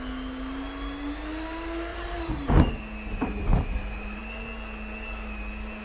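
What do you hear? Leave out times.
Electric hand mixer running in sponge cake batter.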